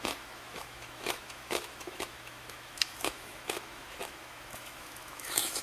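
Close-miked chewing of charcoal-grilled pork belly (liempo), with short sharp crunches about twice a second and a louder crunchy bite near the end.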